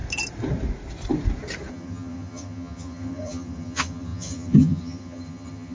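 Bitter gourds being picked off a dried-out vine: light rustling of dry leaves and stems with small ticks, and two sharp clicks a little after the middle, the second the loudest.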